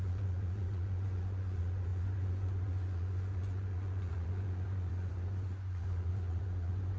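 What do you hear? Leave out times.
Steady low machine hum, like a fan or motor running.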